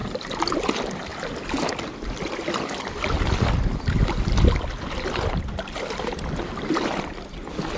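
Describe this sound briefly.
Water lapping and splashing around a float tube on a lake.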